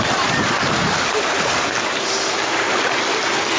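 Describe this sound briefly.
Steady beach ambience: a hiss of wind and gentle surf, with faint distant voices of people.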